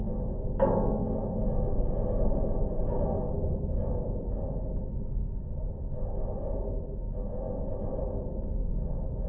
Daugavpils, Latvia, watchtower
high metallic watchtower near the railway lines. recorded with new LOM geophone.